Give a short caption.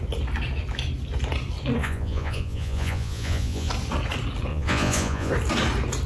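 A person chewing and biting food close to the microphone, here boiled potato from a shrimp boil, with many soft mouth clicks scattered through.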